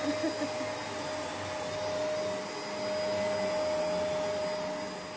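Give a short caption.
Shark Rotator upright vacuum running steadily, with a constant motor whine over the suction noise, its level rising and falling as it is pushed back and forth over a shedding rug.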